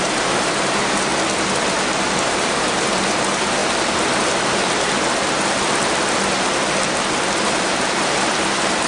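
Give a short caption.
Heavy rain falling steadily in an even hiss.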